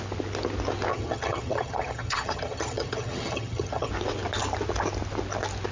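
A person chewing food close to the microphone: faint, irregular soft crunches and mouth clicks, a few sharper ones around two and four seconds in.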